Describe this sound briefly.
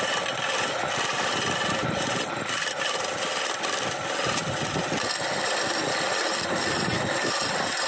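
Wood lathe spinning a burl wood and epoxy blank while a hand-held turning tool cuts into it.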